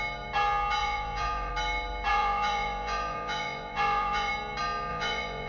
Kos, Greece, morning at the church
every morning aproximatelly at 7:00 we hear the church bells ringing